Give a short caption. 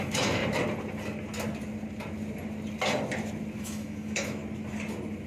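Light metallic clicks and scrapes of steel binding wire being twisted around crossing rebar with a hand tool.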